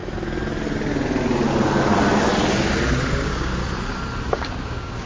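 An aircraft passing overhead: it grows louder to a peak about halfway through, then fades. A steady low hum runs underneath, and there is a single sharp click near the end.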